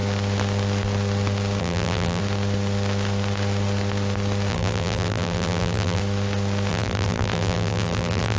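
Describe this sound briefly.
Steady electrical mains hum with hiss and scattered clicks and pops, the noise floor of an old film transfer with no recorded sound. No train sound is heard.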